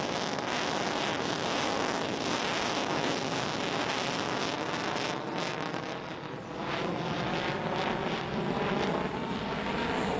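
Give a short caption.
F-22 Raptor's twin Pratt & Whitney F119 afterburning turbofans, loud jet noise with a sweeping, phasing tone as the jet climbs and turns overhead in afterburner.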